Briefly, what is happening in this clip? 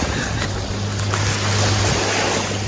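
Small waves washing in and out on a sandy beach.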